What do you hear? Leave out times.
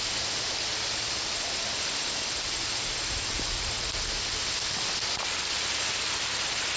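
Steady outdoor background hiss with a faint low rumble that comes and goes.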